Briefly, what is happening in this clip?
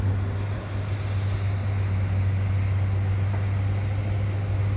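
A slow-moving Canadian Pacific double-stack container train rolling past, with a steady low engine drone.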